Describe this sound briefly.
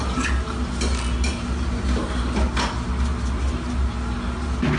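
Kitchen clatter: scattered clinks and knocks of dishes, utensils and a cupboard.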